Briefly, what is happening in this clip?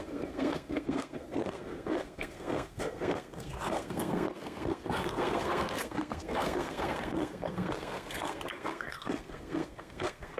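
Close-miked crunching and chewing of shaved ice dusted with matcha powder: a dense, unbroken run of sharp crackling crunches as the ice is bitten and broken between the teeth.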